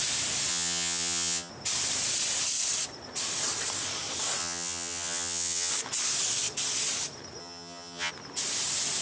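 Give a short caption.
Cup-fed air spray gun hissing in long passes as the trigger is held and released, spraying a sealer/primer coat, with about eight short breaks between passes.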